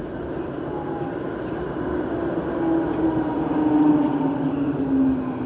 Soundscapes > Urban
voice 14-11-2025 2 tram
Rattikka, Tram, TramInTampere